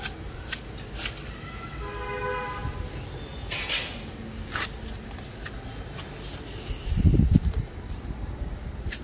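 Scattered light clicks and rustles from a plastic bottle being handled and tilted over a pot of cactus soil. A short pitched tone comes about two and a half seconds in, and a brief low thump of handling noise near the end is the loudest sound.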